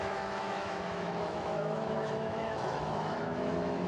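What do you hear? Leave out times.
Several race truck engines running hard on a dirt oval, overlapping as the trucks lap. Their pitch keeps rising and falling as they speed up on the straights and back off into the turns.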